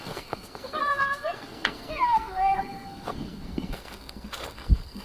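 Footsteps of a child running across grass, a quick run of soft thuds. Two high-pitched calls ring out, about a half and two seconds in.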